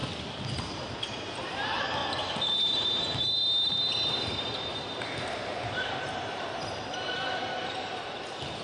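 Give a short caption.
Volleyball match in a reverberant gym.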